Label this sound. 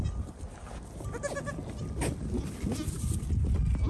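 goat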